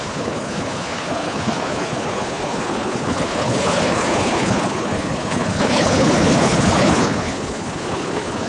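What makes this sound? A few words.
ocean surf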